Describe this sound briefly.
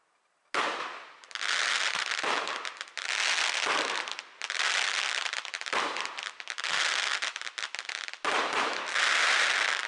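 Fireworks going off in quick succession.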